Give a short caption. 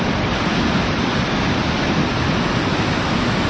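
Gusty winter wind buffeting the microphone in a steady rush, mixed with the rushing of the river below.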